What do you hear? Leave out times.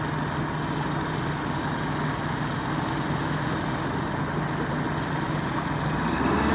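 Mitsubishi Fuso dump truck's diesel engine running steadily at idle.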